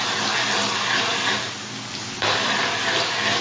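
Minced garlic sizzling in hot oil in a wok as a metal spatula stirs it. The hiss eases off for a moment about one and a half seconds in, then comes back sharply.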